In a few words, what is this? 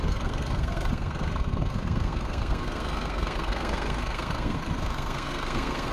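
diesel engine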